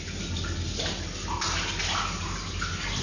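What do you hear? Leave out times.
Water running and splashing in a kitchen sink during washing up.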